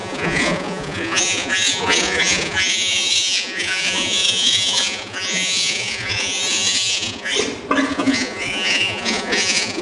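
A litter of piglets squealing and squeaking, some calls long and high, with lower pig grunts among them.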